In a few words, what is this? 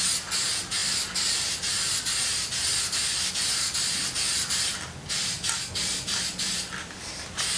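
spray paint can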